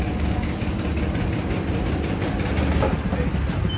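Go-kart engine running steadily with a low, even drone.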